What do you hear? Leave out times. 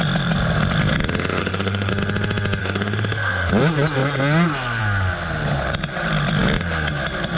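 Two-stroke scooter engine being revved again and again while standing, its pitch rising and falling with each blip.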